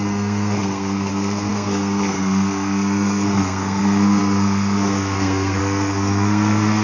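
Greenworks 25022 20-inch 12-amp corded electric lawn mower running steadily while cutting tall grass: a steady motor-and-blade hum over a rushing noise, its pitch sagging slightly now and then.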